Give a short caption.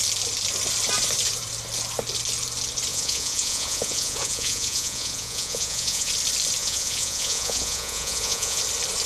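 Garden hose with a pointed spray nozzle jetting water into a Cuisinart drip coffee maker to flush it out.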